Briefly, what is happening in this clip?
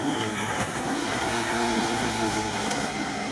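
Engine of an off-road 4x4 being driven hard around the course.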